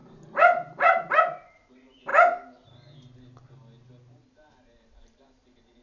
alto, via roma, dog, radio and bell
in a small street of the village, a dog endlessly barking, parallel a radio sport show, a human snoaring and the hour bell of the village. finally the female owner of the dog appears
soundmap international: social ambiences/ listen to the people in & outdoor topographic field recordings